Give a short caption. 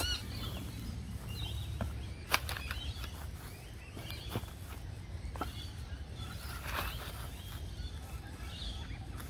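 Birds calling on and off over a steady low rumble, with a few sharp knocks and scrapes as wooden boards are handled and set down on the ground.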